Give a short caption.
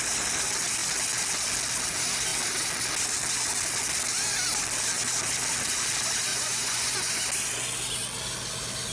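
Fiber laser engraver deep-marking stainless steel: a steady high-pitched hiss of the beam ablating the metal, over a steady low hum.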